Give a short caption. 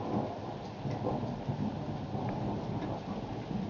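Thunder.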